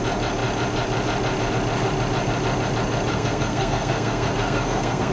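Steady low mechanical hum of background room noise, even in level throughout.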